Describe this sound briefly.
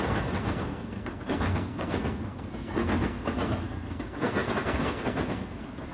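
Double-stack intermodal freight train passing close by.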